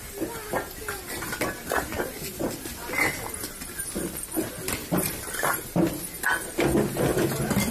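Fired clay bricks clinking and knocking against each other as they are picked up and stacked, in irregular sharp hits, the loudest near the end. A low pitched sound is held for about a second and a half a little past the middle.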